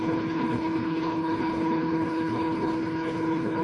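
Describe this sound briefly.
Steady drone of a jet airliner's turbofan engines heard inside the cabin while climbing after takeoff: a constant low hum over a rushing noise.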